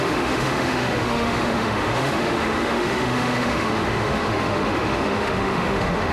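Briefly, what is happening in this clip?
Motocross bike engine running under throttle while riding on a dirt track, heard from an on-board camera; the engine note rises and falls as the throttle is worked.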